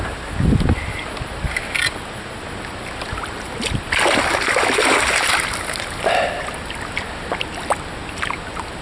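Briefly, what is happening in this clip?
Hooked grass carp thrashing at the water's surface, splashing in several bursts.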